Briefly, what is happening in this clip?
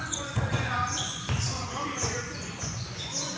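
Basketball bouncing off a hardwood-style gym court during play, with repeated dribbles and impacts, players' footsteps and voices calling out, all echoing in a large gym.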